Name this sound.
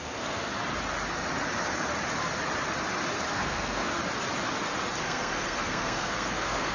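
floodwater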